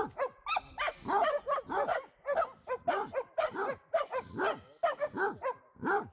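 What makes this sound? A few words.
dog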